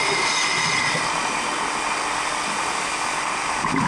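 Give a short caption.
Scuba diver's regulator underwater, a full breathing cycle. A stream of exhaled bubbles gurgles and crackles and fades out.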